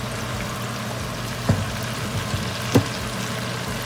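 Chicken wings deep-frying in a pot of hot oil, a steady bubbling sizzle over the even hum of a range hood fan. Metal tongs knock twice against the pot, a little over a second apart.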